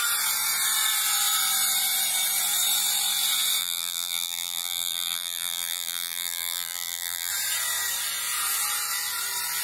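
Makita 18V cordless circular saw running and cutting through a pine board, a steady high-pitched whine of blade and wood, with a vacuum cleaner hose fitted to the blade guard to draw off the sawdust.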